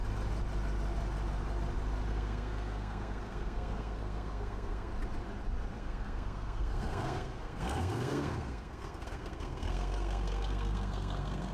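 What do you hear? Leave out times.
Car engine running steadily at idle.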